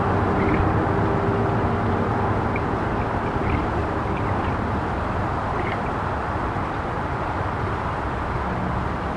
St Paul Crescent, St. Catharines, ON, Canada - The Twelve | St. Paul Crescent Truss Bridge
This recording mixes audio recorded on and in the water below the old truss bridge on St. Paul Crescent (long closed to vehicular traffic), just south of the higher Burgoyne Bridge. Beneath it flows the Twelve Mile Creek, just north of the confluence of Dick’s Creek and the Twelve. Dick’s Creek is named for Richard Pierpoint, a significant person in Ontario Black history and Twelve Mile is named for the distance of its mouth from the Niagara River. A section of Dick’s was buried with the construction of the Highway 406 Extension, which opened in 1984, and surfaces barely east of the confluence. The highway runs perpendicular and just east to the truss bridge and is the source of the traffic sound. I lowered a hydrophone from the bridge into the Twelve. The current here is very strong and controlled by Ontario Power Generation further upstream on the Twelve.
Ontario, Canada, 21 July 2020